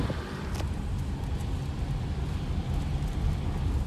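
Low, steady rumble of a car's engine and tyres heard from inside the cabin while driving slowly, with one brief click under a second in.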